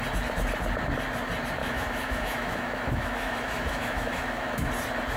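Permanent marker scratching faintly over an outline on paper in short strokes, with a couple of light knocks.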